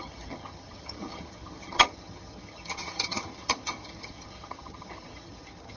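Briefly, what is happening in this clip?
A few sharp cracks or clicks.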